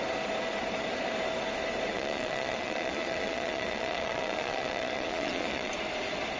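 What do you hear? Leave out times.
Pillar drill running with its bit cutting into a clamped metal ring.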